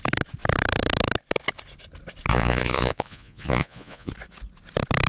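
Large chisel being driven with a wooden mallet and levered in a mortise in a larch beam: a series of knocks and rasping scrapes, several lasting about half a second, as wood chips are split and pried out.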